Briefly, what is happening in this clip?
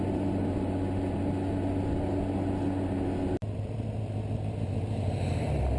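Motorcycle engine running at road speed with wind and road noise.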